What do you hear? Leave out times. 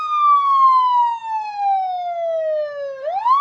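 Police-siren wail from a sound unit, played through a small cylindrical portable speaker. The pitch sweeps up quickly.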